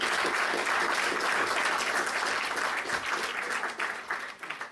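Audience applauding at the close of a talk, the clapping thinning and fading out near the end.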